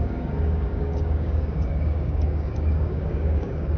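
Steady low rumble of background machinery, with a few faint, light clicks of a plastic spoon against a plastic food container.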